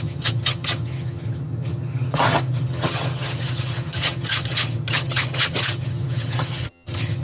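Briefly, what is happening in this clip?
Paper towel rubbed in quick strokes over wooden earring blanks scorched by torch paste, wiping off the charred residue; the rubbing comes in spells of rapid strokes with short pauses between. A steady low hum runs underneath.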